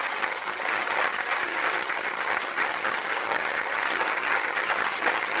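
A crowd applauding: dense, steady hand clapping.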